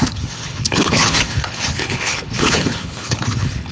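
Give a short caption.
Knocks and rustling from fish and rope netting being handled on a boat's deck, over a steady low rumble.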